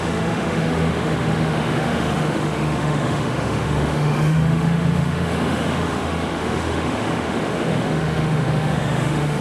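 East Midlands Trains Class 222 Meridian diesel-electric multiple unit pulling away from the platform, its underfloor Cummins diesel engines under power with a steady drone.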